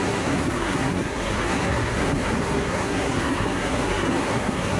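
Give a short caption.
Steady rush of wind on the microphone and breaking sea around a trolling sportfishing boat, with the boat's engine running beneath.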